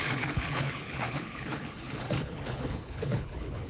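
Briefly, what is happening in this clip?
Motorised Lego train running on its plastic track: a steady small-motor hum with scattered small clicks.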